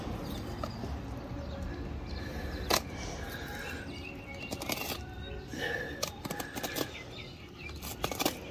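A filleting knife cuts a large snapper's fillet away from the ribs, making faint scrapes and scattered sharp clicks as the blade catches on scales and bone.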